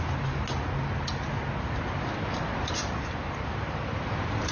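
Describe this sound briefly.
About half a dozen light, sharp clicks and ticks of crimped ring terminals and wire ends being handled against a UPS's screw terminal block, over a steady low background hum.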